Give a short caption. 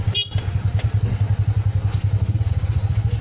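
Motorcycle tricycle's small engine running with a fast, steady low pulse, heard from inside the sidecar.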